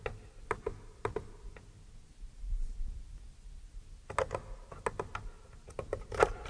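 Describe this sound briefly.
Irregular clicks and taps from a vocal harmony pedal's buttons and controls being pressed and turned as its settings are re-entered.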